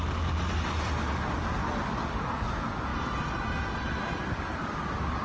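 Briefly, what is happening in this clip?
Street traffic noise.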